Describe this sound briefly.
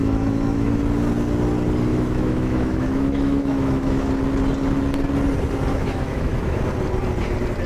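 Bajaj Pulsar 220F's single-cylinder engine running while the bike cruises.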